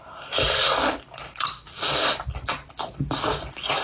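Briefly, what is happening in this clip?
Close-miked eating sounds of cheesy baked spaghetti squash.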